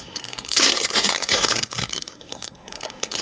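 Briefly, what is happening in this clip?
Foil trading-card pack wrapper crinkling and tearing, with cards rustling and sliding between the fingers.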